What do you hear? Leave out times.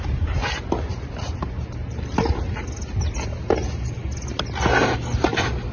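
Tennis rally.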